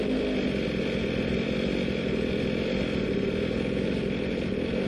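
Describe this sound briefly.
Zenoah G23LH 23 cc two-stroke engine with a high-compression head kit running steadily through an expansion-chamber pipe, its pitch shifting a little a couple of times.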